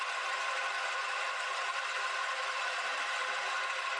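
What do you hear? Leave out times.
Several bamboo angklungs shaken together in a continuous rattling tremolo, sounding a few pitches at once, steady throughout.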